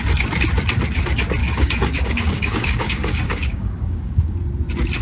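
A plastic shaker bottle being shaken hard to mix a pre-workout drink: a quick, even rattle and slosh that stops a little over halfway through.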